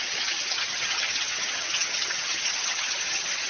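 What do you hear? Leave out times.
Steady rain falling, a constant hiss.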